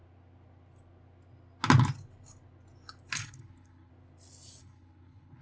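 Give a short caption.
Small metal hobby tools clicking and knocking against the workbench and plastic kit parts: three sharp knocks, the first the loudest, with a few short scraping sounds between them, over a steady low hum.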